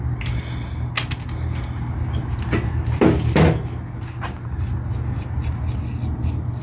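Metal tools and engine parts clinking as a connecting-rod cap is loosened with a ratchet and taken off a MerCruiser 3.0 L crankshaft: scattered light clicks, with two sharp knocks less than half a second apart near the middle, over a low steady hum.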